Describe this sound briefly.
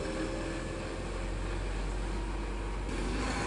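Mercedes-Benz Tourismo coach's diesel engine running steadily as the coach pulls away and drives off.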